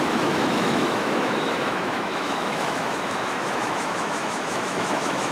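Ocean surf washing steadily on a rocky shore, an even rushing noise. From about two and a half seconds in, a faint high-pitched chirping repeats about four times a second.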